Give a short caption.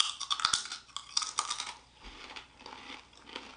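Crunchy bites and chewing of crisp, puffed microwaved pork rinds.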